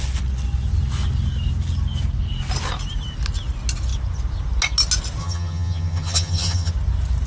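A spoon clinking against a small ceramic bowl, a quick cluster of sharp clinks about four and a half seconds in, with a few fainter taps elsewhere, over a steady low rumble.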